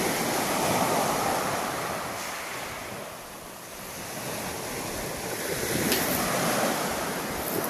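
Small waves breaking and washing up a pebble beach, the wash swelling, fading about halfway, then building again.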